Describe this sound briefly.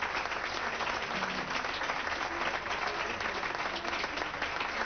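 Audience applauding.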